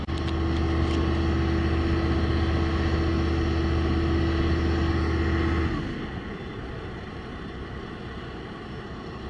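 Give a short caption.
Heavy construction machinery diesel engines running steadily.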